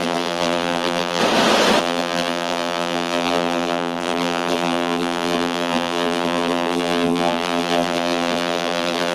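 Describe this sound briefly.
Torrential rain pouring down in a violent thunderstorm: a loud, dense, steady wash of rain.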